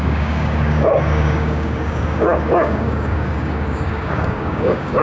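Siberian huskies giving short yips during play: one about a second in, two close together midway, and two more near the end.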